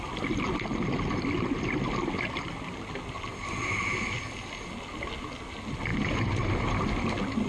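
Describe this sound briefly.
Scuba diver breathing through a regulator underwater: a hissing inhale.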